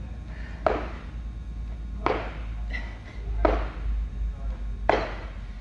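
Feet landing from squat jumps on a rubber-matted gym floor: four thuds about a second and a half apart.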